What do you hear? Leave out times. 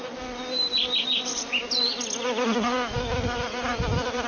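Bees buzzing in a steady drone that wavers in pitch as they fly close. Short bird chirps are scattered over it.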